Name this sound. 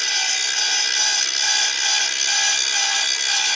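angle grinder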